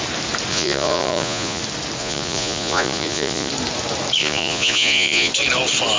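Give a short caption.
Steady rain falling on a wet street and pavement, an even hiss, with brief, indistinct murmured voices now and then.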